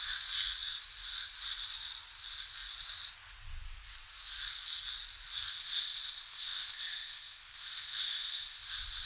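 Fingertips rubbing and kneading through hair and oiled skin at the base of the skull, a faint run of soft rustling, swishing strokes with a short lull about three and a half seconds in.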